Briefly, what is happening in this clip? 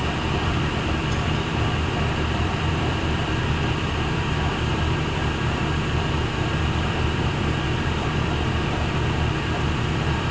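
Hardinge HC turret chucker lathe running steadily while a turret tool cuts a solid brass bullet blank.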